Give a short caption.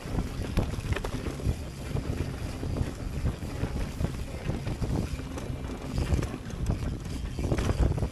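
Wind buffeting the action camera's microphone over the rumble and clatter of a mountain bike descending a rocky dirt trail, with tyres running over stones and many quick knocks and rattles from the bike.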